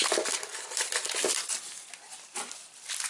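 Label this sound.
plastic wrapper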